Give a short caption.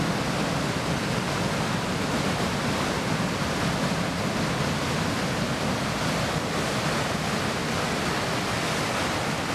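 Loud, steady rush of a swollen river in flood pouring over a rocky waterfall and churning through whitewater rapids.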